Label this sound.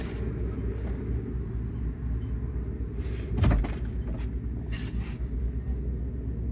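shovelled soil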